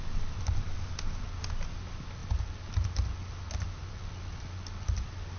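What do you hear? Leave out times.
Keys typed on a computer keyboard as a password is entered.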